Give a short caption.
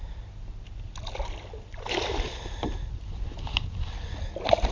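Two short bursts of splashing and rustling, as a hooked bass is played beside the boat, over a low steady rumble.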